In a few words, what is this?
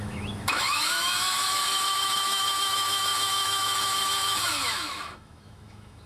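electric motor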